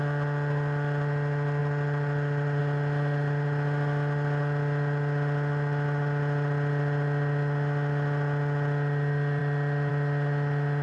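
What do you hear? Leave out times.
Radio-controlled FPV airplane's motor and propeller, heard through the plane's own onboard camera, running at a steady throttle in cruise: a loud, unchanging hum with a stack of overtones.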